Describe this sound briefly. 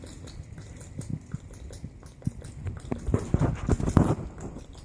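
A cat lapping water from a thin stream running from a bathtub faucet.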